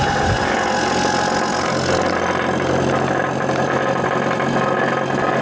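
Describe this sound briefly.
York automotive A/C compressor, belt-driven by an electric motor on a VFD and pumping air, running steadily with a mechanical rattle and knock. A hiss over it shifts in brightness a few times.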